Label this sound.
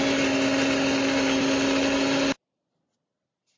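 blender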